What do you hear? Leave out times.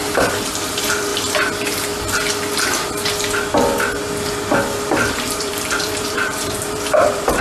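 A spatula stirring raw chicken pieces, onions and curry paste in an enamelled pan, scraping and knocking against the pan at irregular intervals.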